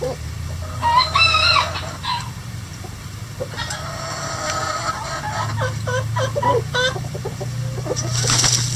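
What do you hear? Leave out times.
A flock of chickens clucking.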